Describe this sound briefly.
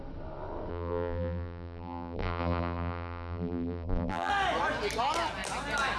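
A volleyball being struck hard by hand during a rally.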